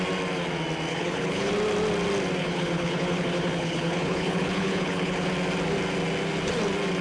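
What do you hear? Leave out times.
Quadcopter's electric motors and propellers buzzing steadily in flight, the pitch wavering up and down as the throttle changes.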